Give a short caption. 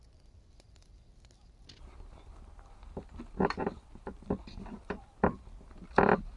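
Hands working raw sheep tail fat and liver on a wooden cutting board.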